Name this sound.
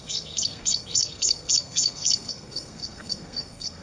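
bird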